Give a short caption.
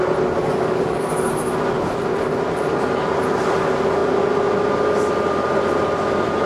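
Dennis Trident double-decker bus on the move, heard from inside the lower deck.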